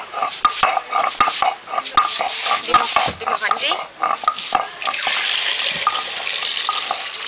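Garlic crushed with a stone roller on a flat grinding stone (shil-pata): repeated knocks and scrapes of stone on stone. About five seconds in, it gives way to water pouring steadily into an aluminium pot of eggs.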